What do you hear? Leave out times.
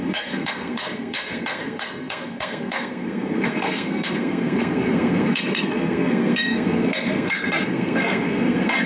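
Hand hammer blows on a steel disc being dished into a round steel ring on the anvil, forging a shield boss.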